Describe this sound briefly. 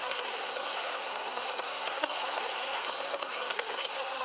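Heavy rain drumming on a car's roof and windshield, heard from inside the cabin, over traffic noise.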